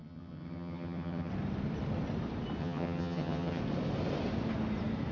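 A short laugh that cuts off abruptly, then outdoor waterfront ambience fades in: a steady rushing of wind and water with a faint low hum.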